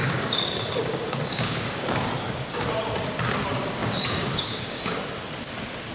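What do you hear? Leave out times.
Basketball game in a gym: the ball bouncing on the court amid many short, high-pitched sneaker squeaks, with players' and spectators' voices underneath.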